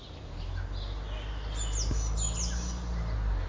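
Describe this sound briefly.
Small birds chirping.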